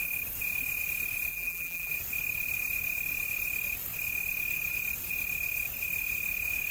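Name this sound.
cricket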